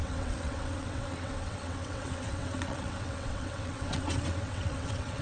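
A swarm of honey bees buzzing with a steady low hum while being moved from a cardboard box into a wooden hive box. A few light clicks come in the second half, and a knock just before the end as the cardboard box is set down.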